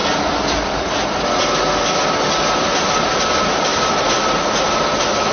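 Tea-factory processing machinery and leaf conveyors running: a steady mechanical rumble and clatter, with a thin steady whine that stops near the end.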